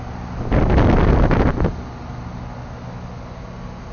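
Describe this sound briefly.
Rheem Classic 10 SEER 3-ton central air-conditioner condensing unit running in cooling mode, its scroll compressor and condenser fan giving a steady low hum, on a cold day without a low-ambient kit.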